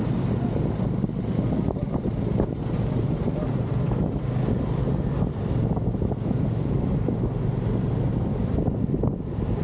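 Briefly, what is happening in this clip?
Motorcycle running steadily on the move, with road and wind noise.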